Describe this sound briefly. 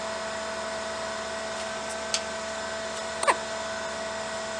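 Nova Galaxi DVR wood lathe's motor humming steadily at a constant pitch, with a few short, faint clicks scattered through.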